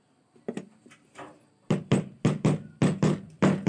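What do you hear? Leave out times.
Hammer blows on pliers clamped over the metal end fitting of a stainless-steel flexible bidet hose, crimping the fitting back onto the hose.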